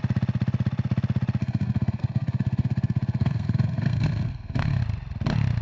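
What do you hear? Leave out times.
Motocross dirt bike's single-cylinder engine running with a fast, even beat.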